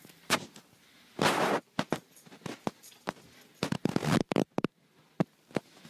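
Irregular sharp knocks and clicks, with a short rustle about one and a half seconds in and a quick cluster of knocks near five seconds: handling noise and footsteps as someone carries a handheld camera through an empty, carpeted room.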